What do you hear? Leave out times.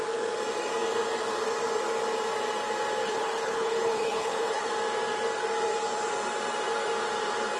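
Handheld hair dryer switched on.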